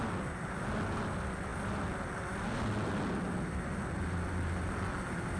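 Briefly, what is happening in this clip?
Walkera X350 Pro quadcopter's electric motors and propellers running in a loud, steady drone, heard through the camera it carries, with shifts in pitch as it flies.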